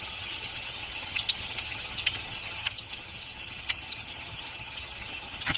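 Batter-coated bitter gourds deep-frying in hot oil in a frying pan: a steady sizzle with frequent crackles and pops, the loudest pops near the end.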